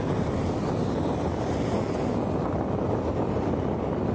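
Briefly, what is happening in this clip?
Heavy construction machinery running: a steady, even roar with no distinct rhythm or pitch.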